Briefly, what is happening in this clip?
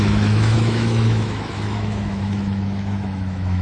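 Overloaded pickup truck's engine pulling at low, steady revs through mud.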